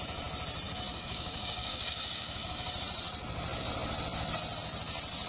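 Engine of a homemade circular-saw sawmill running steadily, with a rapid even low pulsing and a steady hiss above it.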